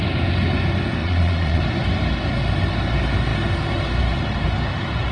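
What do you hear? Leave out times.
Freight train of covered hopper wagons rolling away, with the steady, droning engine of its diesel locomotive.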